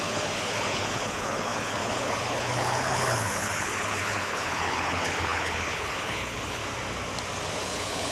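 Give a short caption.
Steady engine rumble and traffic noise.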